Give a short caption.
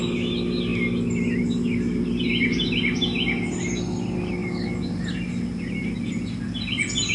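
Wild songbirds singing.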